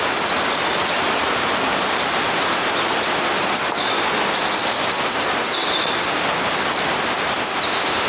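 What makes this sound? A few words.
birds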